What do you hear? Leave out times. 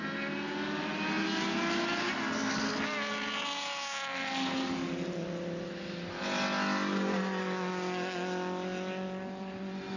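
Mercedes-Benz CLK DTM (C209) race car's naturally aspirated 4.0-litre AMG V8 at racing speed, its revs rising and falling repeatedly through upshifts and downshifts over several shots.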